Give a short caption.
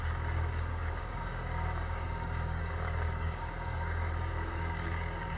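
Cessna 172's piston engine and propeller at takeoff power, a steady low drone heard inside the cabin, during the takeoff roll and liftoff.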